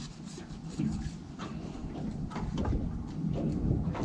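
Knife working a raw fish fillet on a cutting board: a few short scrapes and taps of the blade against the board, over a low steady rumble of wind and water.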